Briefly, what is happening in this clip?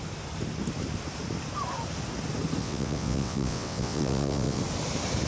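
Small waves breaking and washing onto a sandy beach, with wind buffeting the microphone in a steady low rumble.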